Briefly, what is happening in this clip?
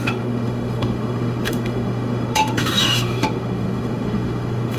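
A metal ladle clinking and scraping against a pot and plastic containers as ragu is dished out, in a few scattered bursts over a steady low hum.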